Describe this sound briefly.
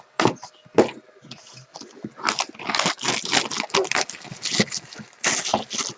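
Plastic shrink-wrap being torn and crinkled off a sealed trading-card box, with cardboard boxes being handled: a run of short, irregular crackles and rustles.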